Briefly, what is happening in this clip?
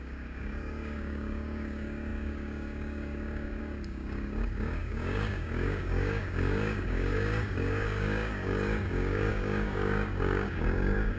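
Can-Am Renegade 1000 ATV's V-twin engine running under way.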